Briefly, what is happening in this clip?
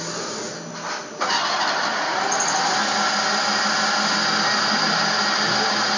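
CNC lathe running, its spindle turning a brass workpiece.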